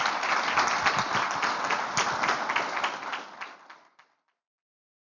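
Audience applause, dense clapping that fades away about four seconds in, followed by silence.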